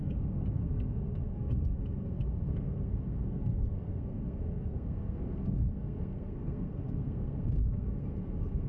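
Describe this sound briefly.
Haval Jolion crossover on the move: steady low engine and road rumble, with a few brief bumps along the way.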